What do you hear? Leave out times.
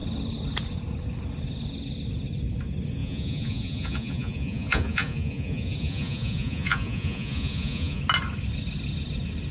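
Crickets chirping in a faint, steady pulsing trill, broken by a few sharp clicks.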